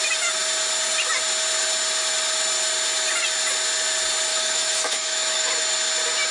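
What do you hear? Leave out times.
Pratt & Whitney engine lathe starting up and running steadily while cutting thread passes.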